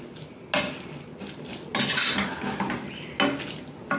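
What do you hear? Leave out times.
Wooden spoon stirring shredded chicken and corn in a small saucepan, scraping and knocking against the pan in irregular strokes.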